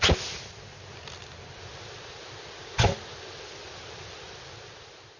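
Two sharp whooshes about three seconds apart, the first slightly louder, as flash cotton (nitrocellulose) flares in the muzzle of a homemade PVC rocket launcher replica as a fake muzzle blast. A steady background hiss runs under them and fades out near the end.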